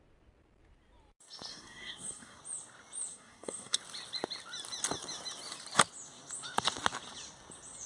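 Dry leaf litter crackling and rustling in sharp clicks, with repeated high bird chirps over it, starting about one and a half seconds in after near quiet.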